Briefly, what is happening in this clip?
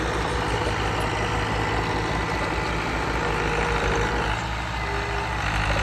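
Diesel engine of an earthmoving machine running steadily.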